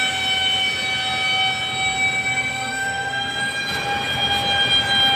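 RC model F-22 Raptor jet's motor whining steadily in flight, a thin high-pitched whine with a few overtones.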